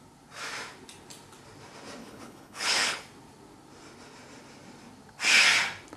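A woman breathing forcefully: three noisy breaths about two and a half seconds apart, each louder than the last.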